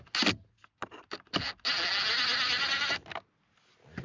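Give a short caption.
A screw being driven out of the plastic HVAC heater housing with a long screwdriver. Scattered clicks of the bit on the screw come first.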